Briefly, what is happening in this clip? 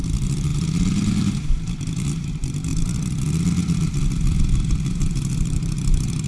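Moki 250 radial engine of a large model Yak-11 idling and being revved up and down again several times while the plane taxis on the grass.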